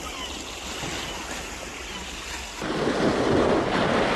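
Sea waves washing against a rocky shore, with wind on the microphone; a louder surge of wash starts suddenly about three seconds in.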